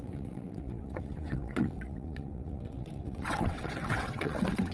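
Water lapping around an aluminium boat with a few light knocks, then, about three and a half seconds in, a splash as a released blue catfish goes back into the river.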